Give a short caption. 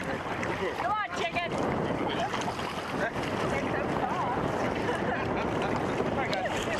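Wind buffeting the microphone over shallow sea water sloshing and lapping, a steady loud rushing, with voices now and then in the background.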